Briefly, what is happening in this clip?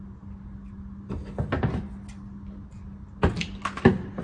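Workbench handling noises as black plastic wire loom and wires are picked up and moved about.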